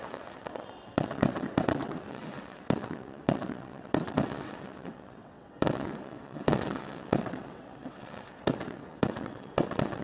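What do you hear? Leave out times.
Fireworks display.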